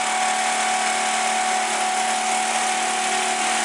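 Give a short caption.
Homemade firewood processor's engine running steadily.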